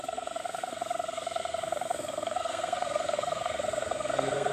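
Kite hummer (sendaren) on a flying gapangan kite, droning steadily in the wind: a fast-pulsing buzz at one pitch with a fainter higher overtone.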